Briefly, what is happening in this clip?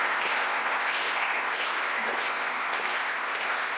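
Audience applauding at length.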